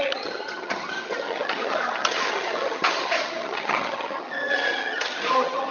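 Rink hockey play in an echoing hall: sharp clacks of sticks striking the ball and the ball hitting the boards, every second or so, with players' shouts in between.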